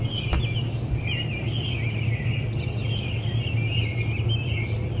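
Birds chirping and twittering continuously over a steady low hum, with a short click right at the start and another about half a second in.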